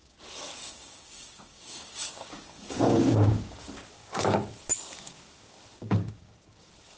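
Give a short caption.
Metal tools and a small motor armature handled on a wooden workbench: irregular clinks, knocks and rubbing as a three-jaw bearing puller is fitted over the armature shaft.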